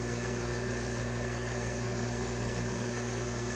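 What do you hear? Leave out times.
Polaris RZR 570's single-cylinder engine running steadily at high revs, held near 7,000 rpm by its Dalton-tuned CVT clutch while cruising in high range.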